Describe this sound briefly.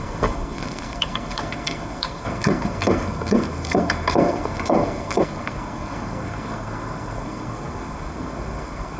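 An irregular run of about a dozen light metallic clicks and clinks from a loosened bolt, hand tool and bracket being handled under the car, the last few the loudest.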